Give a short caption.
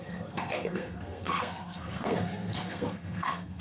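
Slotted steel spoon stirring and scraping chopped vegetables around an aluminium pressure-cooker pot.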